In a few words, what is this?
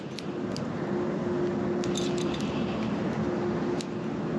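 ambient noise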